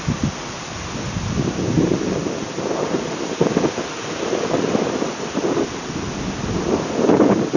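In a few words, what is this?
wind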